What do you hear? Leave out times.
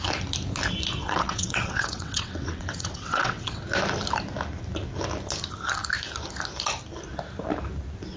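A thick slate pencil being bitten and chewed: a long, irregular run of crunches and clicks, with some louder bites among them.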